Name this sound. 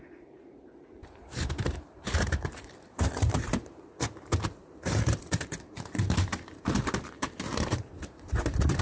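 footsteps in snow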